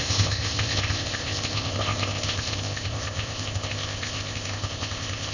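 Noodles and sliced red bell pepper sizzling in a hot pan as they are tossed with a plastic spatula: a steady hiss with fine crackling, over a steady low hum.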